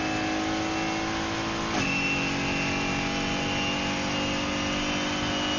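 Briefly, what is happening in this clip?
Race car engine heard from inside the cockpit, accelerating hard through the gears.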